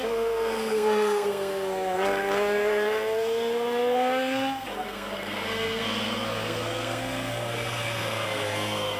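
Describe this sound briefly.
Racing engines of a sports prototype and single-seater race cars revving hard.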